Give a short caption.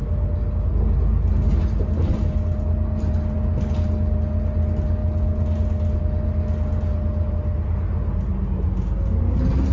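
Alexander Dennis Enviro400 double-decker bus heard from inside the passenger saloon while driving: a steady low engine and road rumble with a humming drone.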